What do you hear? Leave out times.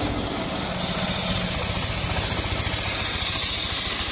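Homemade engine-driven circular saw bench running under load, its spinning blade ripping lengthwise through timber over the engine's steady drone. A high whine from the blade shifts in strength several times as the wood is fed through the cut.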